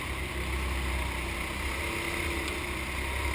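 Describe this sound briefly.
Racing go-kart engine running at speed through a lap, heard close-up from a camera on the kart. Its note rises and falls in pitch and level as the kart slows for corners and accelerates out.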